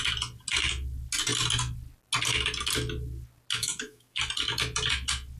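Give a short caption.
Typing on a computer keyboard in quick bursts of keystrokes, broken by short pauses.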